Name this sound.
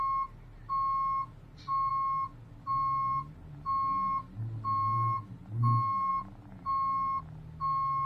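backup alarm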